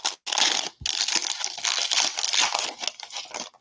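Wrapper of a Donruss football trading-card pack being torn open and crinkled by hand: a dense, irregular crackling that stops shortly before the end.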